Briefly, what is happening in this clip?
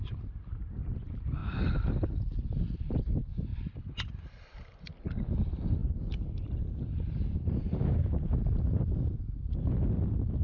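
Strong wind buffeting the microphone.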